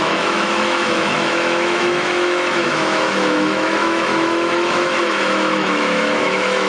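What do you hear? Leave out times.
Muscle car engine held at high revs during a burnout.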